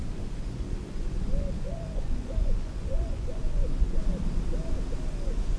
Persistant wind, different birds, one of them singing in exact intervals. The sound of a motorbike not far away, slowly getting on the way and disappearing in the distance.
Pesnica, Slovenia